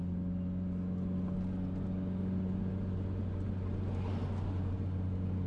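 Lada 2114's engine and loud exhaust droning steadily at cruising speed, heard from inside the cabin. Road noise rises briefly about four seconds in, over the rough surface.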